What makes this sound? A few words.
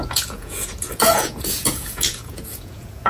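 chopsticks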